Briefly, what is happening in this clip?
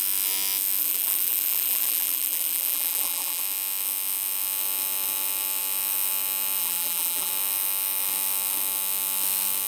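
AC TIG welding arc on aluminium from an R-Tech TIG 261 inverter welder.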